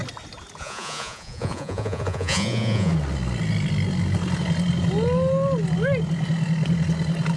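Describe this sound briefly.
Mercury Verado 300 V8 outboard idling, switched from its quiet mode to sport exhaust mode.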